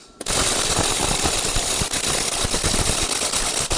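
MIG welding arc from a Weldinger MEW 201 SYN ECO inverter welder running solid wire with shielding gas, striking about half a second in and then crackling steadily as the bead is laid.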